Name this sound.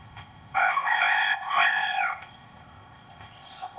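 rooster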